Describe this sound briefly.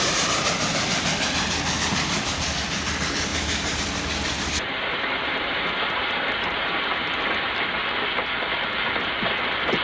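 Model steam train, a 4-6-0 locomotive No. 8 hauling passenger cars, passing close by.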